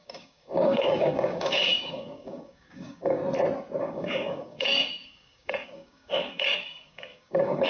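Wooden honey dipper pressing and scraping into kinetic sand packed in a glass tumbler: irregular bursts of gritty crunching, with about four sharp clinks where the wood knocks the glass and it rings briefly.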